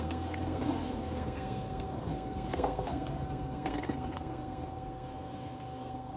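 Inside a car moving slowly: a low engine and road rumble, strongest in the first second and a half, with a steady faint hum and a few faint creaks and clicks from the cabin.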